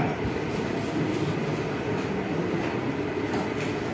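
Steady low rumbling background noise with no clear voice.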